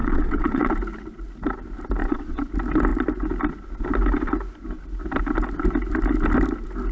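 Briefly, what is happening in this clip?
Muffled rumbling with frequent sharp knocks and rattles from an action camera jolted in its waterproof housing, carried on a mountain bike over a rough, rocky trail.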